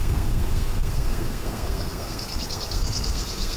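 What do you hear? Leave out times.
Outdoor riverside ambience: a steady low rumble.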